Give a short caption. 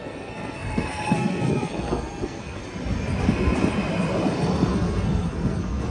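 FS ETR 521 'Rock' double-deck electric multiple unit running past close by. Its wheels and running gear rumble and click over the rails, with thin high wheel squeals now and then.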